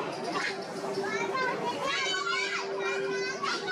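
Several high-pitched voices chattering and squealing in quick rising and falling calls, thickest about two seconds in, over a steady low hum.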